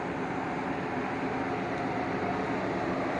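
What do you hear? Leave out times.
Steady drone of a cargo ship's machinery on deck, a rushing noise with a faint steady hum in it, growing slowly louder.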